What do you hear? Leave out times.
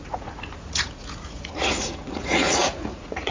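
Close-miked eating: bites of a rice ball and a cheese-filled hamburger steak, with wet chewing clicks throughout and three louder bursts spread across the stretch.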